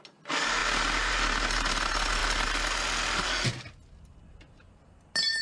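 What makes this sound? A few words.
power tool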